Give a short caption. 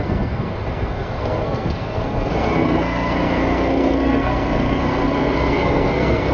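Motor scooter riding through city traffic: its engine running steadily under continuous road noise, with other vehicles passing.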